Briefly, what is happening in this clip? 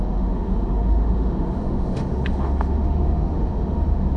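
Car driving along a paved road, heard from inside the cabin: a steady low engine and road rumble.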